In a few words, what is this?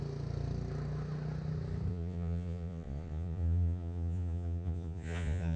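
vehicle engine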